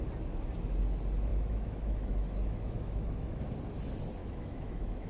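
Hong Kong double-decker electric tram rolling slowly along its street track, a steady low rumble from its wheels and motors, with a short hiss about four seconds in.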